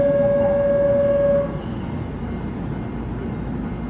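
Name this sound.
train horn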